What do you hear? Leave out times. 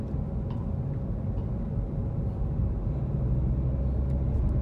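A car driving steadily through city traffic: a continuous low engine and road rumble heard from inside the cabin, with a few faint ticks.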